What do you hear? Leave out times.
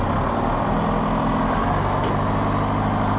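John Deere 5101E tractor's 4.5 L PowerTech diesel engine running while the tractor manoeuvres and lifts its loader, its pitch shifting up and down in steps.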